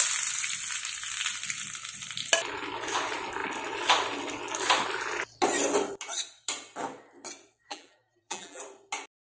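Hot oil tempering with dried red chillies poured onto beetroot pachadi, sizzling loudly and fading over a few seconds. Then several short, separate bursts of cooking sound follow, stopping near the end.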